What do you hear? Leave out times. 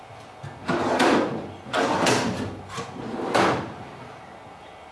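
Rummaging at a workshop storage cabinet.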